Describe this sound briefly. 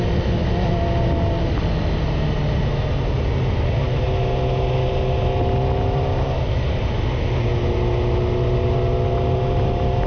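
Yamaha YZF-R6's inline-four engine running under way at fairly steady revs.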